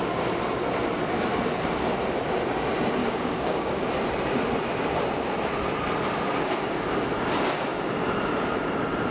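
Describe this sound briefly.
New York City subway train running along the rails through a station, a steady rumble of wheels on track. High wheel squeal comes and goes over it and rises in pitch a few times, with occasional sharp clicks.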